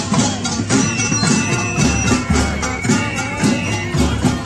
Soundscapes > Urban
protest sounds 09jan2026 minneapolis ice
2026 Anti ICE protest sounds recorded in downtown minneapolis on 09Jan2026, 2026-01-09 at 8:43 PM including a tuba, trumpet, sax, percussion drums, and various other instruments as well as chants, raw audio with a stock mastering plugin applied, explicit language, immigration protest, Minnesota Renee Good murder.
2026, drum, ice, immigration, out, protest, sax, tuba